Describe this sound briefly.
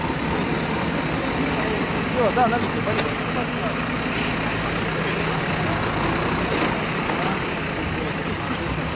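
Heavy diesel vehicles running steadily with a low engine hum, with people talking in the background.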